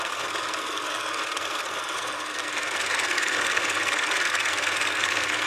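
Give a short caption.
Milling machine running with a homemade fly cutter taking a light facing cut across a brass plate.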